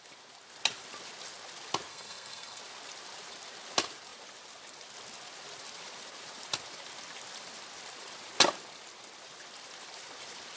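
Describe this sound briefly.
An axe splitting firewood logs on a chopping block: about nine sharp wooden knocks at irregular intervals.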